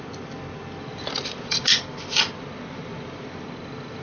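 A few short, light clicks and scrapes from small steel tool parts being handled and fitted together by hand. The two sharpest come about half a second apart, midway through.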